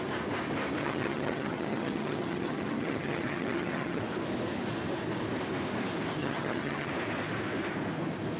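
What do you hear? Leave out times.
Freight train's coal hopper cars rolling past, loud and steady: steel wheels clickety-clacking rapidly over rail joints over a continuous rumble.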